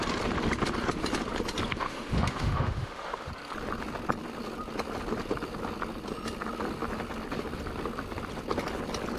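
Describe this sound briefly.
Mountain bike riding fast down a rough enduro trail: tyres running over dirt and stones with a steady low rumble, and the chain and frame rattling in many short clicks over the bumps.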